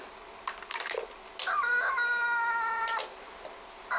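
A few light taps and scrapes of a dog's paw on a laptop about a second in, followed by a dog's long, high whine lasting about a second and a half.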